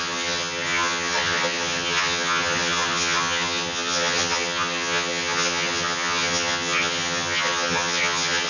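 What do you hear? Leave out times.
Cheese being grated by hand on a flat stainless steel grater: faint, irregular scraping, with a few light clicks.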